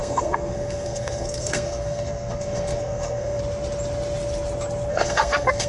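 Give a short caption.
Domestic hens clucking.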